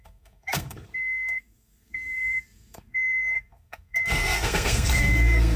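A car's warning chime beeps about once a second, with a click about half a second in. A little past halfway, the 2006 Honda Civic's 1.8-litre four-cylinder engine starts and runs at a fast idle, with the chime still beeping over it.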